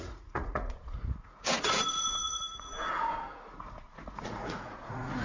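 A single bell-like ding about two seconds in, ringing and fading over about a second: a lift's arrival chime. A few light clicks and knocks come before it.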